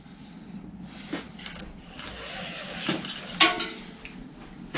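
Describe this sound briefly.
Irregular metallic clicks, clinks and light knocks of small tools and bicycle parts being handled during cable work on a bike in a repair stand, a few of them ringing briefly.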